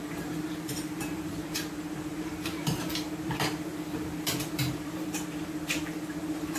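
Spoons clinking and scraping against ceramic and metal bowls while eating: scattered light clicks at irregular intervals over a steady low hum.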